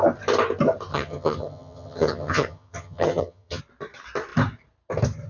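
Popcorn kernels popping in the pot of a gas-fired popcorn machine: irregular sharp pops and cracks, at first over a low steady hum that stops about halfway through, then more scattered pops as the stirrer arm is lifted out of the pot.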